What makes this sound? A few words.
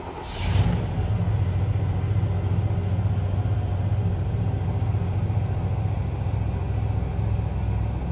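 car engine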